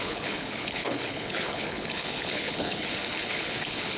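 Crepe batter sizzling in a hot oiled frying pan as more is poured in: a steady hiss, with a faint knock about a second in.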